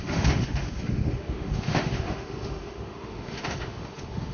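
A campaign truck on fire: a low rumble from the blaze with a few sharp cracks and pops, the loudest about half a second and two seconds in.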